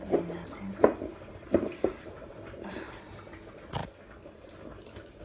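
Raw chicken feet being handled in a basin: wet squishing with several sharp knocks in the first two seconds, then quieter, with one more knock about four seconds in.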